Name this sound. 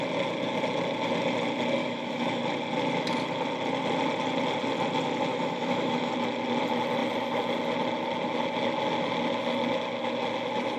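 drill press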